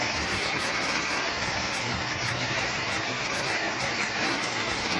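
Heavy downpour of rain: a steady, even hiss of rain falling hard.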